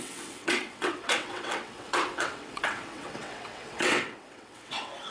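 Plastic building bricks clicking and knocking as roof pieces are handled and pressed onto a toy fire truck model, a scattered series of short clicks with a louder knock about four seconds in.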